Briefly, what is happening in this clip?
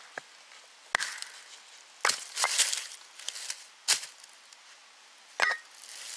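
A knife batoned down through a short log round: a few separate knocks with the wood cracking as it splits.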